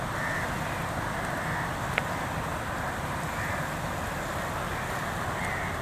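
Steady rush of a fast-flowing, high-running canal. A bird calls briefly about every two seconds, and a single sharp click sounds about two seconds in.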